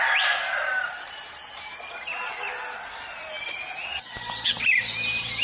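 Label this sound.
bird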